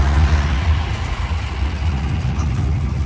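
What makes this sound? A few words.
vehicle engine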